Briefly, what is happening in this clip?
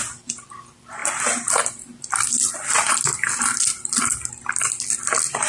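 Close-miked wet chewing and mouth smacking of saucy pork curry, eaten by hand: a steady run of irregular soft clicks and squelches with brief pauses.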